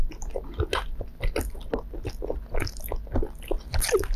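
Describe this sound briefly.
Close-miked chewing of soft, sticky mochi sweets: a dense run of quick wet clicks and smacks of the mouth.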